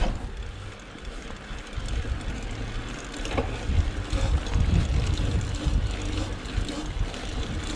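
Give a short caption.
Wind rumbling on the microphone of a camera worn by a rider on a mountain bike.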